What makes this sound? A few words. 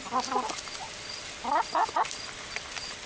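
chicken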